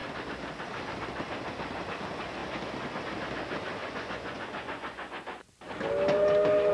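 Steam train running with a steady hiss and clatter. The sound cuts out briefly near the end, then a steam whistle blows a steady chord of several notes, louder than the running train.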